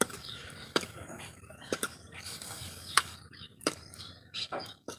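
Steel ladle stirring greens and chopped tomatoes in a wok, knocking sharply against the pan about once a second.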